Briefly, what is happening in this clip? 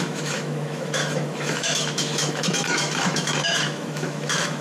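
Dog licking and nosing a stainless steel food bowl that is emptied of food, the tongue and muzzle pushing it about in many irregular metallic clinks and scrapes.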